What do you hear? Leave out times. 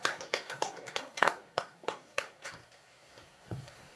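Scattered applause from a small audience.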